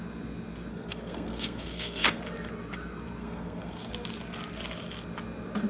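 Close rustling and crinkling, with scattered clicks and short scrapes, loudest about two seconds in and again briefly around four seconds.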